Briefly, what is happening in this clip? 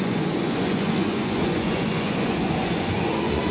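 A New York City subway train rumbles steadily as it comes up the tunnel and pulls into the station.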